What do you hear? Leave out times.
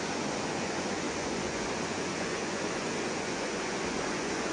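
Steady rushing of a waterfall.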